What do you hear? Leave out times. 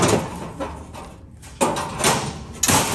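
Galvanized sheet-metal panel being set into place.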